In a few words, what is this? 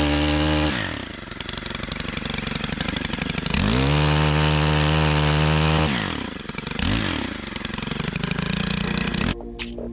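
pole saw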